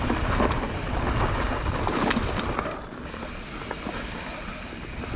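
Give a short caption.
Mountain bike riding down a dusty dirt trail: wind buffeting the microphone over a steady rumble of tyres on dirt and gravel, with frequent short knocks and rattles from the bike over rough ground.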